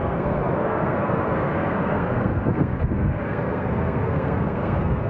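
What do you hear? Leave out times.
Boeing 777 airliner's jet engines running at approach power as it descends on final approach: a steady jet roar.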